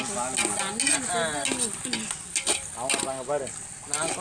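A long metal spoon stirring onions and tomatoes frying in a large aluminium pot, with a sizzle and repeated sharp clicks and scrapes of the spoon against the pot. This is the biryani masala being sautéed until the tomatoes soften. Voices talk in the background.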